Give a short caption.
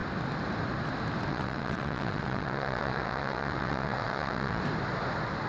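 RC floater jet's motor and propeller running steadily in flight, heard from onboard.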